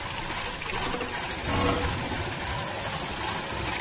Sound effects > Other mechanisms, engines, machines
Listen to this! Fun water feature consisting of a water wheel and various elements.
Feauture, water, waterwheel, gurgle